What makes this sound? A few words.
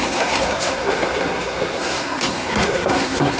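clicks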